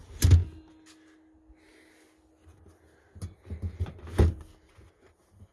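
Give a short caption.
Rear seat backs of a 1991 Suzuki Sidekick being unlatched and folded down: soft handling rustles and clunks with three sharp knocks, the last the loudest.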